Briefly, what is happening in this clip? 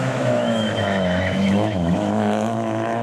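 Rally car engine revving hard, its pitch climbing through each gear and dropping sharply at the shifts and at lifts for corners, over and over as the car is driven flat out.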